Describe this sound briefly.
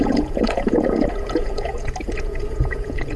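Underwater sound picked up by an action camera in its waterproof housing: muffled water movement that swells several times, scattered sharp clicks, and a faint steady hum.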